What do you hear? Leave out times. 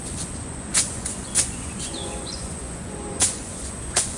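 A hand-swung blade chopping through overgrown brush and vines while clearing ground: about five sharp swishing strokes at uneven intervals.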